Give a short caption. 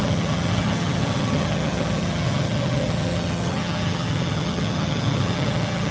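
Rayco RG50 stump grinder's engine running steadily as the machine is driven, with a thin steady whine over the low drone that breaks off briefly now and then.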